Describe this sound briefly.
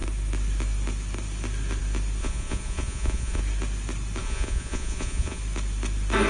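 Spirit box sweeping backwards down the AM band: a steady hiss of static and hum, broken by rapid, regular clicks as it jumps from station to station.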